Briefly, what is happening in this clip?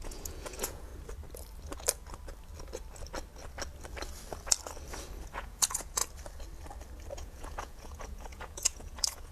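Close-miked eating sounds: a person biting and chewing food off skewers, with frequent sharp crunchy bites and irregular chewing, over a low steady hum.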